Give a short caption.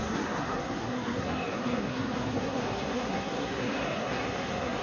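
Road traffic noise from cars and trucks stopped in a highway jam, engines running steadily.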